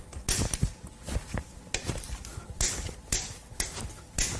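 Hand ratchet loosening the connecting-rod cap lock nuts on a Jeep 4.0 inline-six, turned by hand to feel how tight they are. It gives a string of separate sharp metallic clicks and snaps, roughly one every half second, the loudest right at the start and about two and a half seconds in.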